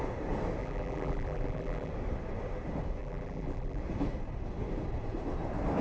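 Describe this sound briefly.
Passenger train running along the track, heard from inside the carriage.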